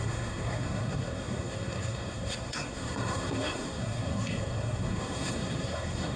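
A steel ladle stirring and turning cooked pulao rice in an aluminium pot, with a few clinks of the ladle against the pot, the sharpest about two seconds in, over a steady low rumble.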